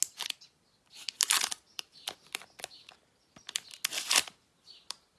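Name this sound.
chisel cutting paper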